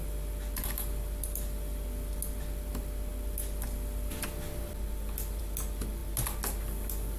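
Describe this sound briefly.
Computer keyboard keystrokes, sparse and irregular, one or two sharp clicks at a time with short pauses between, over a steady low electrical hum.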